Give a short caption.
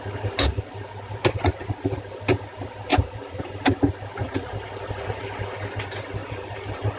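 Scattered clicks and knocks of hands, pliers and small screws against the plastic and metal of a laptop screen assembly being taken apart.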